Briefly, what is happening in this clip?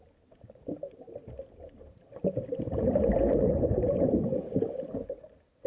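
A diver's scuba regulator heard underwater.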